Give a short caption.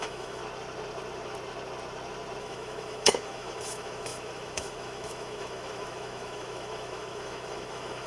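A steady mechanical hum runs throughout.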